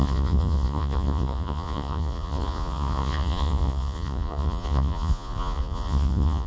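Mountain bike riding fast down a dirt singletrack: wind rushing over the camera microphone, with a steady run of knocks and rattles from the bike and tyres over bumps.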